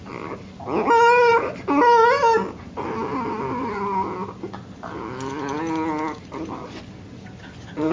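A dog whining in long, wavering cries: two loud ones a second or so in, then two longer, quieter ones.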